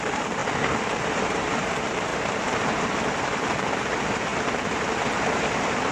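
Heavy rain pouring steadily onto grass and muddy ground in a summer thunderstorm downpour.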